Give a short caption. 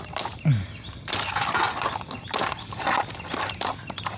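Hard crab and lobster shells clicking, clattering and scraping against each other and a metal basin as the live seafood is handled, in a run of quick, irregular knocks. A steady high insect drone sits behind it.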